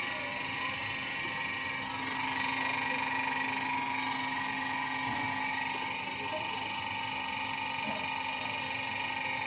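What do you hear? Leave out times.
A steady machine hum with scattered sharp clicks and taps.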